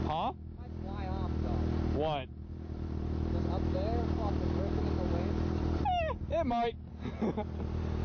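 Idling inline-four sport-bike engines, a Yamaha R6 and a Kawasaki ZX-6R, running steadily with brief dips in level about half a second and two seconds in. Short high, gliding sounds come in around those dips and again near the end.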